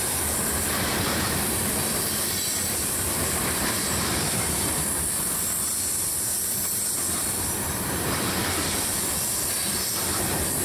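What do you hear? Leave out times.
Coal hopper cars rolling past on curved track, their wheels squealing with a steady high screech from the flanges grinding on the curve, over a running rumble and rail clicks.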